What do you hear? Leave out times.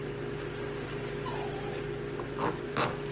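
Thinning shears snipping over and over through a puppy's leg hair, a quick run of small sharp clicks, with faint high squeaks now and then.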